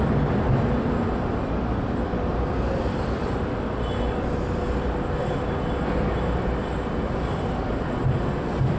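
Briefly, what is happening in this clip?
Indistinct murmur of distant voices over a steady background hum.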